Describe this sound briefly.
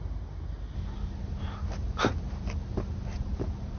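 A young man's breathing.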